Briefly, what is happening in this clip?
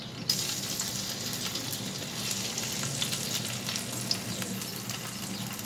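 Marinated potato slices sizzling in hot coconut oil in a frying pan.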